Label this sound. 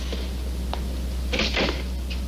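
exhale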